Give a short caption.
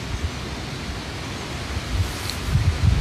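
Wind buffeting a phone's microphone.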